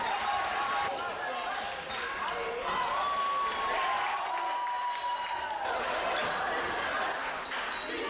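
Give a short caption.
Live game sound from a basketball game on a hardwood gym floor: the ball bouncing, sneakers squeaking in short sliding chirps, and a steady murmur of crowd and player voices.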